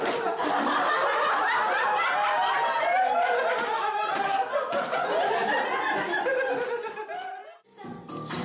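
A group of people laughing and chattering together, many voices overlapping, cutting off suddenly near the end.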